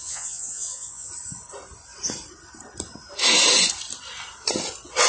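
A man sniffing twice, loud and noisy through the nose, the first about three seconds in and the second a second and a half later: the sniffles of someone crying.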